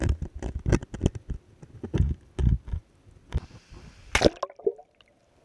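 Stream water heard through a camera held just under the surface: irregular sloshing, bubbling and knocks against the camera. About four and a half seconds in it drops to a faint, steady underwater hush.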